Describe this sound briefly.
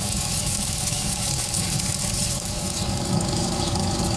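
Wood lathe running steadily while a paper towel rubs against the spinning pussy willow workpiece to apply finish. The sound changes abruptly a few times.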